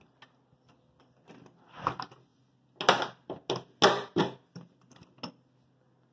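Back door being pulled shut and latched: a run of sharp clacks and knocks, loudest about two, three and four seconds in.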